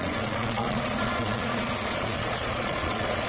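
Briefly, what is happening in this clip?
Thick, sugary orange-chicken sauce bubbling and sizzling in a non-stick pan as fried battered chicken pieces go in.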